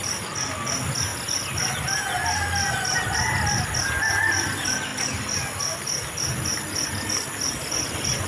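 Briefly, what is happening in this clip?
Crickets chirping steadily in a rapid, even pulse, with a rooster crowing several times and leaves rustling as greens are picked by hand.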